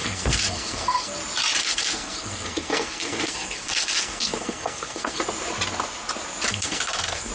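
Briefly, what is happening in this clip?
Forest field ambience: a steady high hiss with scattered short clicks and brief chirps throughout.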